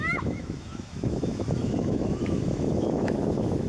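Young footballers shouting high-pitched calls on the pitch over steady outdoor noise, the loudest calls about a second in; a sharp knock near the end, a player striking the ball with a shot.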